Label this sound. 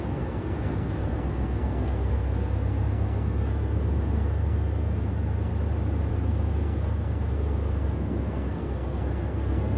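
ship engine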